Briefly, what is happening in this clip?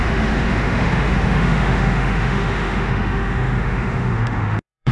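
City street traffic: a steady mix of passing car and bus engines and tyre noise.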